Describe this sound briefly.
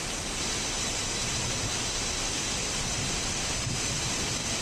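Steady forest ambience.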